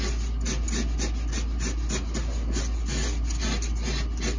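Sharpie marker scratching over a large sheet of drawing paper in quick, repeated loose sketching strokes, over a low steady hum.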